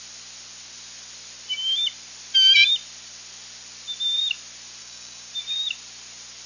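Bald eagle calling: four short, high-pitched chirps, the second the loudest, each holding its pitch and then dropping at the end.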